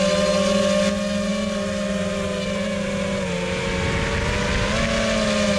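Motors and propellers of an iFlight Titan XL5 5-inch FPV quadcopter, a steady high buzz, flown in to land on what the pilot takes for a low battery. The pitch drops about three and a half seconds in and climbs back about five seconds in.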